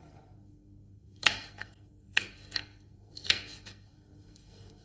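Kitchen knife chopping green bell pepper on a wooden cutting board: three sharp knocks of the blade on the board about a second apart, each followed by a lighter one.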